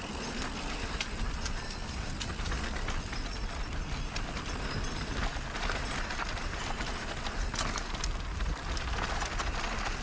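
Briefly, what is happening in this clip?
Mountain bike descending a rocky trail: steady wind rumble on the action camera's microphone, with a constant clatter of tyres and bike knocking over rock.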